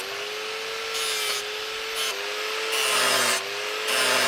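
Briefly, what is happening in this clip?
Angle grinder with an abrasive disc grinding a steel knife blade.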